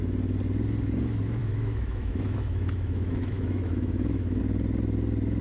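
Large adventure motorcycle's engine running at low, steady revs while riding over a rocky dirt trail, with a few short clicks and knocks from stones and the bike.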